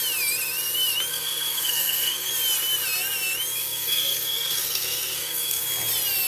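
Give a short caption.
Handheld angle grinder with a cutting disc cutting through a plastic drain pipe: a high motor whine whose pitch sags each time the disc bites into the pipe and recovers as the load eases, several times over.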